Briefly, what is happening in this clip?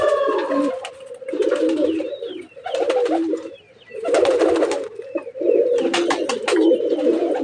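A flock of domestic pigeons cooing, many low coos overlapping almost without a break. Now and then there are short scratchy noises among them.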